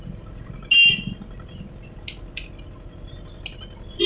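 Handling clicks of metal tweezers against a power bank's circuit board and case: one sharp click about a second in, a few faint ticks, and another click near the end.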